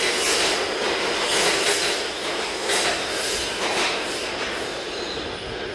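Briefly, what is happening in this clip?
New York City subway R211T train running through the station, its wheels clacking over the rail joints with some wheel squeal.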